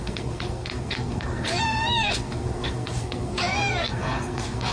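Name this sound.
kitten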